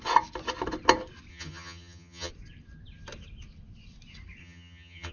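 A few sharp clicks and clinks in the first second or so from hands working loose an O2 sensor's wiring plug. Faint bird chirping follows in the second half.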